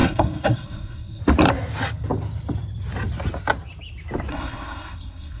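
A plastic milk crate being handled and set down close by, with one loud knock about one and a half seconds in, then softer taps and rustling as she settles behind it.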